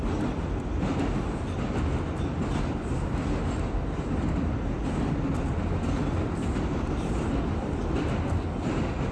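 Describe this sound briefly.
R142 subway car running at speed, heard from inside the car: a steady, loud rumble of the wheels on the rails, with scattered clicks over the track.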